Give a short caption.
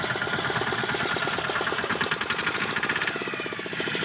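Small fishing boat's engine running at a steady speed with a fast, even beat of firing strokes.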